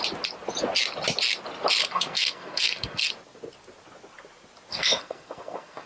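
Ratcheting screwdriver clicking in quick, uneven strokes for about three and a half seconds as it loosens the hose clamp holding the airbox on. One more loud click comes about four and a half seconds in, followed by faint ticks.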